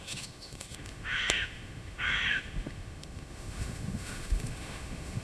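A crow-like bird cawing twice, two harsh calls about a second apart near the middle, over faint outdoor background.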